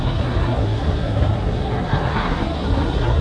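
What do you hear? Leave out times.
Honda CB190R's single-cylinder engine running steadily while riding, under a steady rumble of wind buffeting the microphone.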